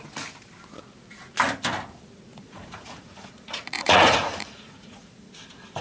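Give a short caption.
A few short scraping and knocking noises.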